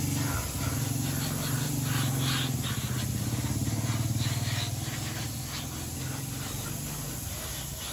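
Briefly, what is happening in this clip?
Gravity-feed paint spray gun hissing steadily as it sprays paint onto motorcycle engine parts, with a steady low hum underneath.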